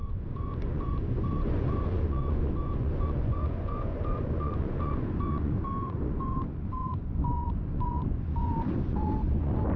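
Wind buffeting the microphone in flight, with a paragliding variometer's climb beeps, about two and a half a second, signalling ascent in a thermal. The beep pitch slowly falls in the second half as the climb weakens.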